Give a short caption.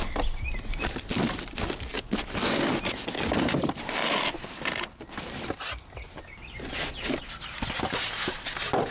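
Cardboard box of a new floor jack being opened and unpacked: bursts of cardboard scraping and rustling, with sharp clicks and knocks as the foam packing and handle tubes are pulled out.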